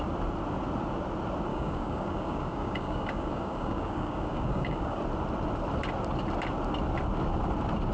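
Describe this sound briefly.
A car driving slowly on a rough dirt track, heard from inside the cabin.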